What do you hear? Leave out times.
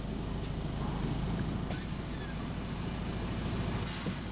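Scania MaxCi city bus at a stop.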